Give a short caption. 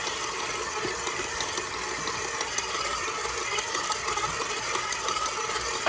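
Electric stand mixer running steadily.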